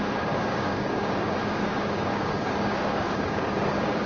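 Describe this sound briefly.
Electric motor and pusher propeller of a Multiplex EasyStar model plane running at steady power under a rush of wind noise.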